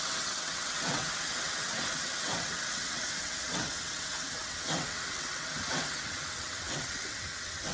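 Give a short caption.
Steam locomotive 5917, a NSW D59-class 2-8-2, starting a train away.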